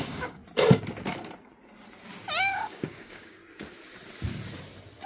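Calico cat meowing: one short meow that rises and falls about halfway through, and another starting right at the end. Near the start there is a thump and rustling, the loudest sound, as the cat jumps down off cardboard boxes.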